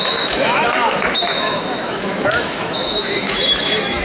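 Referee whistles blowing across a gym hall of wrestling mats: a short blast at the start, then two longer blasts of about a second each. Shoes squeak and knock on the mats, under a murmur of voices in the hall.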